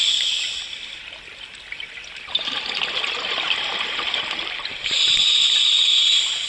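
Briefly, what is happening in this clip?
Scuba diver breathing through a regulator.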